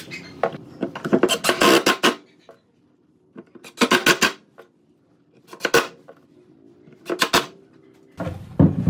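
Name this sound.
drill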